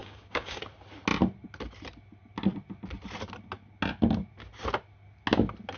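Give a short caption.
Packaging rustling and crinkling as a Wiha strike-cap screwdriver set is unboxed, with irregular clicks and knocks as the screwdrivers are pulled from their plastic tray and set down on a cutting mat.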